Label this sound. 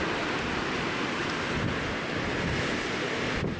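wind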